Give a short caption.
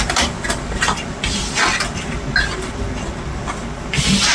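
Tarot cards being handled and shuffled by hand: irregular light clicks and rustles of the cards as they are cut, slid and taken from the deck.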